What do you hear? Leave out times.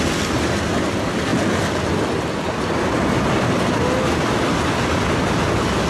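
Sea surf washing and breaking against the shore in slow surges, with wind buffeting the microphone.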